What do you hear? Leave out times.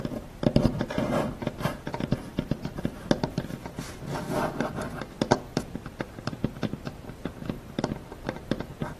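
Fingernails and fingertips tapping and scratching on a wooden butcher-block tabletop: quick, irregular taps mixed with stretches of nail scratching on the wood.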